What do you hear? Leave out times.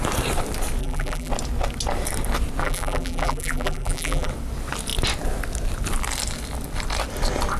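Close-miked chewing and crunching of crispy fried food: a dense, irregular run of sharp crackly bites and chews.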